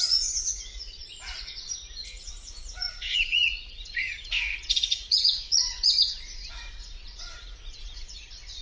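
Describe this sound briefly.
Several songbirds singing at once in a spring chorus.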